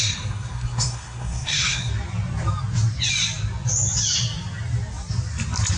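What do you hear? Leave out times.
Baby macaque crying: about four high-pitched squealing calls, each falling in pitch.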